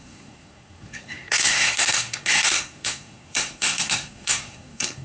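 Light, sharp clicks and rustles of crystal beads and a steel crochet hook being handled, as a bead is taken up and worked onto the thread. They start about one and a half seconds in and come in an irregular run of a dozen or so small ticks over three or four seconds.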